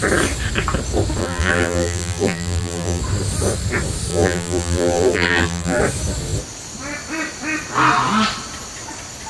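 Young dogs yelping and whining in many short calls in quick succession, over a low background hum. About six and a half seconds in, the hum drops away and a few softer, fainter animal calls follow.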